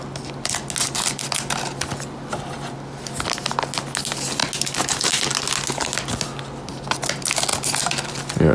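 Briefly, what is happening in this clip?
Scissors snipping through foil trading-card pack wrappers, the wrappers crinkling as they are handled. The snipping and crinkling come in bursts that start and stop, over a faint steady low hum.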